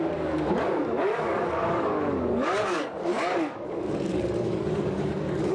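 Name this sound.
race car engine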